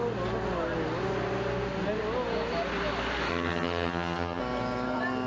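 A man's voice holding long, wordless notes that bend and slide in pitch, then settling onto one steady lower held note about two-thirds of the way through.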